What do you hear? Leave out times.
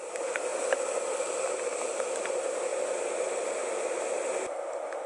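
Whitewater rapids rushing steadily around a kayak.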